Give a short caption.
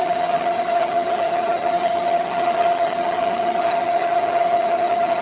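Stationary disc sander running at full speed with a steady high whine over a rushing hiss, while a small wooden piece is pressed against the spinning sanding disc.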